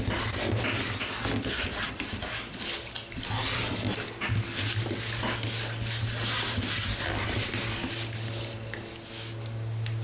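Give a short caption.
Hands rubbing briskly over a sheet of paper laid on a wet, painted stencil, a quick run of dry swishing strokes that presses the paint into the paper to pull a print.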